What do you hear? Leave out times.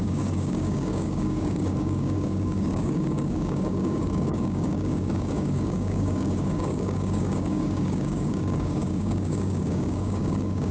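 Twin outboard motors on a towboat running steadily under load while towing a boat on a line: a continuous engine drone with a faint steady whine above it.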